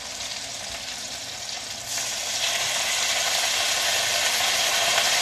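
Kielbasa frying in butter in a pan, sizzling steadily. About two seconds in the sizzle jumps louder and brighter as wet sauerkraut goes into the hot pan and spatters.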